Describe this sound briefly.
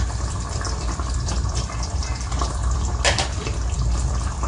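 Water poured from a ladle into a pot of chicken sauce and stirred with a wooden spoon, faint over a steady low hum.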